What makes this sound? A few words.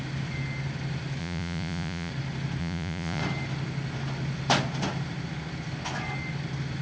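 engine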